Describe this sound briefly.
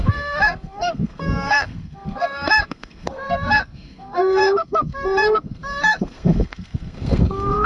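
Canada goose honks, blown rapidly on hunters' goose calls.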